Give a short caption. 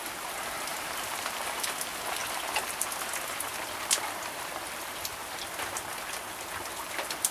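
Light rain falling: a steady hiss with scattered taps of individual drops.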